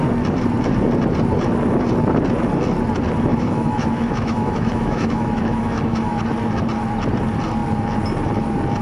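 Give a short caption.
Bicycle riding along a paved path: steady tyre-rolling and wind noise on a handlebar-mounted camera's microphone.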